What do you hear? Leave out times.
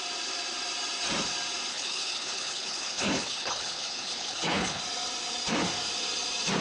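BR Standard Class 5MT 4-6-0 steam locomotive 73082 starting its train: a steady hiss of steam.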